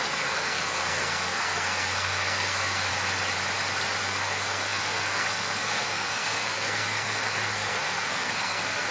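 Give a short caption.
Steady rushing of stream water.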